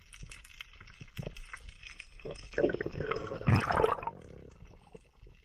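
Underwater water noise on the diver's camera as a freediver swims up toward the surface, with scattered clicks and a louder burst of water noise about two and a half to four seconds in.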